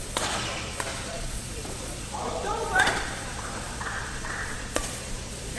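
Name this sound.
badminton racket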